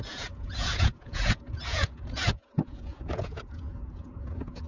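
About five short rubbing, scraping strokes in quick succession from a caliper worked against a motorcycle clutch pack while its stack height is measured, then quieter handling noise for the rest.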